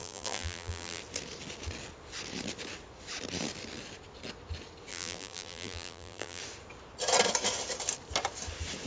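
A folding metal camp stand being handled, lifted and set back down on snow: light metal clinks and scrapes, with a louder rubbing scrape for about a second near the end.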